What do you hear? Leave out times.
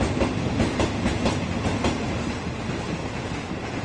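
Iwate Kaihatsu Railway freight train of Hoki 100 hopper wagons hauled by a DD56 diesel locomotive, passing close by with a steady rumble and a rhythmic clickety-clack of wheels over rail joints.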